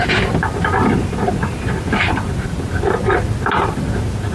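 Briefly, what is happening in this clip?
Scattered light clicks and metal taps as a hand works tools and parts at a minivan's A/C compressor clutch, at an uneven pace.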